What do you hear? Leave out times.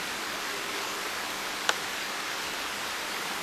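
Steady rushing of running water from a nearby stream.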